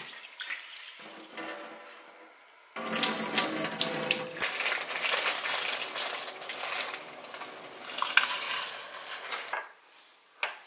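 Kitchen sink tap running into a bowl of rice as the rice is rinsed, water splashing in the bowl, louder from about three seconds in. It stops shortly before the end, followed by a single sharp click.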